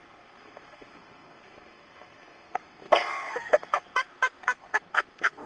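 Low hiss, then about halfway through a loud call that glides in pitch, followed by a rapid run of short quack-like calls, about four a second.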